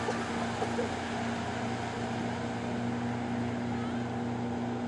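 Motorboat engine running steadily at speed with a constant low hum while towing an inflatable tube, over a rush of wind and water.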